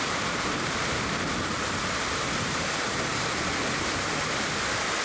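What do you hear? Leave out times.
Heavy rain pouring down in a loud, steady hiss.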